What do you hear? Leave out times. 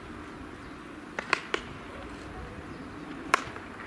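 Sharp knocks and pops of baseball practice going on around the ballpark, about a dozen of them at irregular intervals: balls cracking off bats and smacking into gloves. They sit over a steady low outdoor background.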